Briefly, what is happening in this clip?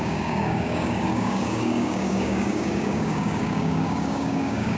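A field of pure stock race cars running laps on a short oval, several engines at race speed overlapping, their pitches shifting up and down as cars pass and go through the turns.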